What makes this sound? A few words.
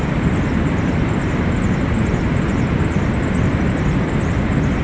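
background noise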